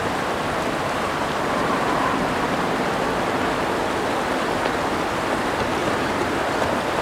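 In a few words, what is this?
stream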